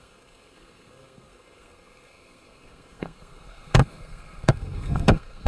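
Water running down a plastic tube waterslide, then about five loud, sharp knocks from about three seconds in as the rider sets off and the camera bumps against the slide.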